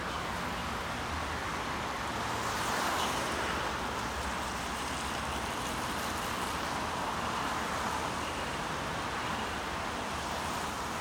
Soundscapes > Urban
City street noise after rain. Rush hour
Afternoon Saint-Petersburg traffic after rain at June 2025